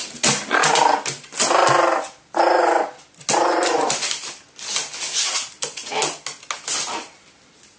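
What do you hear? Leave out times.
A crow giving rolling, gurgling 'gorororo' calls, the sign of a crow excited by play.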